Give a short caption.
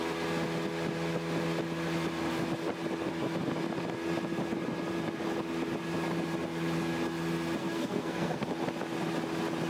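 Mini jetboat's engine running steadily at cruising speed, a constant drone that holds one pitch, over the rush of water and wind on the microphone.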